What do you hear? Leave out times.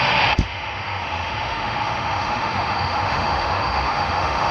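HO scale model train running along the track, a steady hissing and rumbling running noise.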